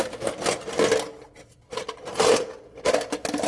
Sound effects > Objects / House appliances
rotating a metal box with metallic objects inside
Rotating a rusty, metallic tea box, with smaller metallic objects inside. Recorded with Zoom H2.